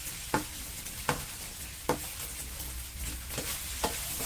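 Fried rice sizzling in a wok over a gas flame while a wooden spatula stirs it, with a steady hiss and several sharp knocks of the spatula against the pan.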